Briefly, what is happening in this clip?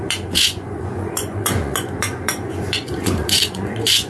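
Plastic toy fruit and vegetable halves joined by velcro being pulled apart with a rasping rip and pressed back together, amid many sharp irregular clicks and taps of the hard plastic pieces.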